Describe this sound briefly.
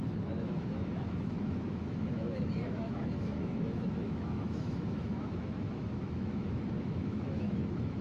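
MBTA Green Line light-rail car running through a subway tunnel, heard from inside the car: a loud, steady low rumble of wheels on rail and traction motors.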